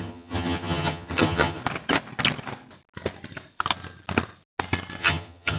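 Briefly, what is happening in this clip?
Close-up eating sounds of a man gnawing a chicken leg bone: chewing, crunching on the bone and wet mouth sounds as he sucks his fingers, in irregular bursts with short quiet gaps.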